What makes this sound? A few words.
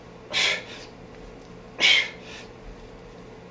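breathing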